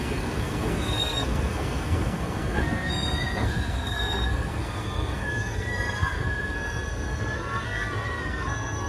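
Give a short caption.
EF210 electric locomotive moving slowly through the tracks while shunting. Its rumble grows as it approaches.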